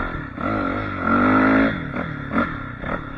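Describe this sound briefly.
Suzuki RM-Z450 dirt bike's single-cylinder four-stroke engine revving up and down over and over under throttle, with clattering from the bike.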